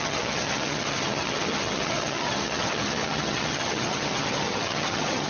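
A river in full flood rushing through rapids and falls: muddy floodwater making a loud, steady, even rush.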